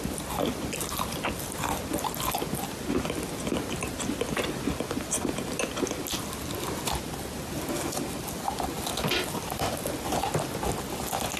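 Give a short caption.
Close-miked biting and chewing of a hard, dark grey stone-like chunk: many short, sharp crunches and clicks scattered throughout, with softer mouth sounds between them.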